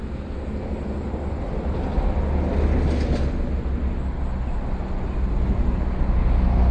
金斗宮, 頭城鎮外澳里 - Coast
Sound of the waves, Traffic Sound, Birdsong, Hot weather